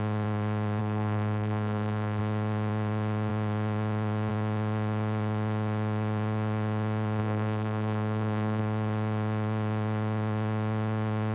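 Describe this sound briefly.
Steady electrical hum, a low tone with a ladder of evenly spaced overtones that holds exactly the same pitch and level throughout.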